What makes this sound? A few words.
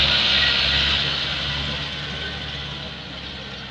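tractor engine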